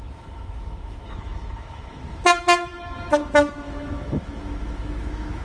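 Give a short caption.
Freightliner Class 66 diesel locomotive running light engine.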